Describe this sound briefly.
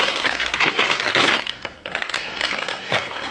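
Gift wrapping and packaging crinkling and rustling as items are handled and unpacked by hand.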